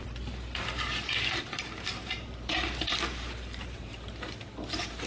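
A dry grapevine wreath being handled, its twigs crackling and rustling against a chalkboard, with scattered sharp clicks that are busiest about a second in and again around three seconds in.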